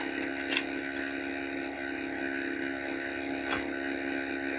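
Steady electrical mains hum with background hiss, and two faint clicks, one just under a second in and another about three seconds later.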